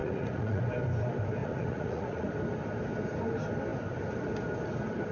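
Steady rumble of a slowly moving vehicle heard from inside its cabin, with a faint steady hum and indistinct voices in the background.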